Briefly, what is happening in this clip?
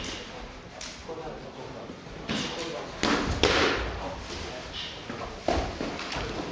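Boxing sparring with gloved punches landing in irregular thuds and slaps, mixed with short hissing bursts of breath from the boxers as they throw.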